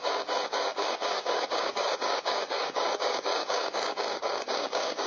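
Spirit box (S-Box) sweeping rapidly through radio stations: loud hissing static chopped into short pulses about seven times a second.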